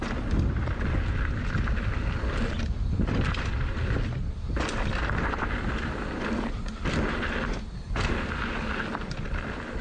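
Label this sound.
wind noise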